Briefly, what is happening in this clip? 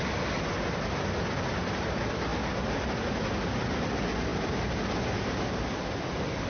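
Waterfall and the swollen stream below it: a steady rush of falling and fast-running water, with no let-up.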